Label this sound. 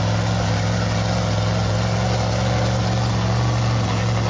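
truck engine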